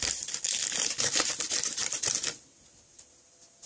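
Dry scratchy rubbing and rustling of brush bristles and paper while colouring a clay miniature, lasting about two and a half seconds, followed by a few faint clicks.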